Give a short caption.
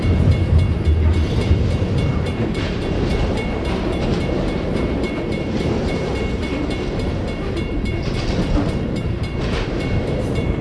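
Double-stack intermodal freight cars rolling past at close range: a continuous rumble of steel wheels on the rails with clickety-clack over the rail joints. A thin steady high tone runs through it.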